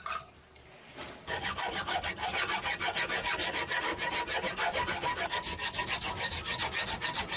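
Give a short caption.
A drill bit boring into a brass plate.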